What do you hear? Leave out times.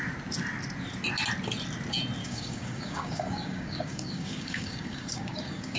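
Birds calling over and over in the background, with light clicks and taps as soaked bundi is dropped into a glass bowl of curd and handled with a wooden spoon.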